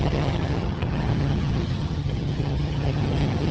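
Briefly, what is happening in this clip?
Splitboard sliding and carving down a snow slope, its base and edges hissing and scraping on the snow, under loud wind buffeting on the microphone.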